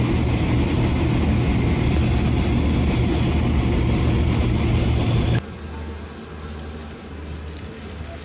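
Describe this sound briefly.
Steady airliner cabin drone: a loud low rumble with a hum under an even rush of air.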